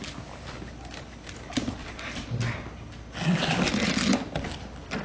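Plastic teething rings clicking and clacking together as a baby handles and shakes them. About three seconds in, the baby fusses vocally for about a second.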